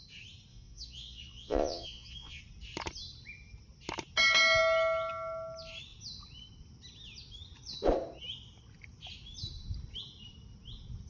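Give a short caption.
Birds chirping and calling rapidly.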